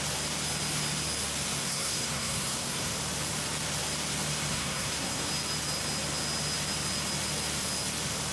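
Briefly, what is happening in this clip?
Steady hiss and hum of metal-fabrication factory machinery, with a faint high whistle.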